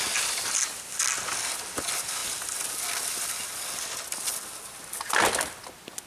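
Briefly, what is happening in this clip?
Deep snow crunching underfoot and dry branches rustling and scraping as a person and a dog move around a pile of cut wood.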